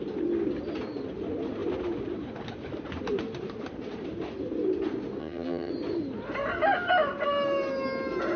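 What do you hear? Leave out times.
Farmyard birds calling.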